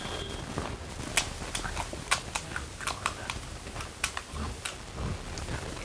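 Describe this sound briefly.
Crisp fuchka (pani puri) shells cracking as fingers break holes in them and stuff in potato filling.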